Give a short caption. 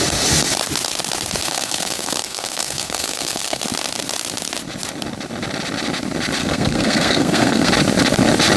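Dominator 'Xmas in July' fireworks ground fountain spraying sparks.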